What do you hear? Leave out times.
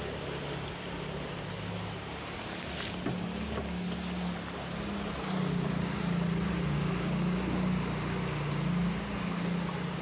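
Steady high insect chirring over an even hiss from flowing channel water.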